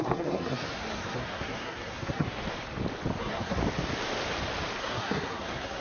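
Wind buffeting the microphone over the steady wash of choppy lake waves.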